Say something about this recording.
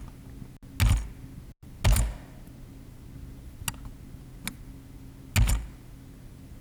Sound effects > Objects / House appliances
FUJITSU Computers Keyboard - key Press Mono Multi-take
Close-up, H2N, individual-key, Key, Keyboard, key-press, Zoom-Brand, Zoom-H2N